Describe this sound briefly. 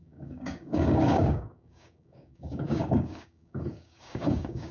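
Knocks, clatter and scraping of a homemade PVC-and-threaded-rod kayak cart axle being pushed and worked through the scupper holes of a plastic kayak hull.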